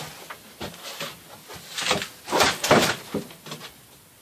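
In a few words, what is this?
wooden furniture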